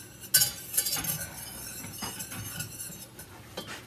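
Kitchen utensils clinking and knocking against pots and dishes: a sharp clink about half a second in, then scattered lighter clinks.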